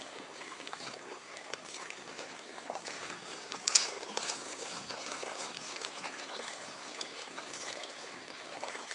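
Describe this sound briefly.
Small lake waves lapping and trickling against the concrete shoreline, a steady soft wash.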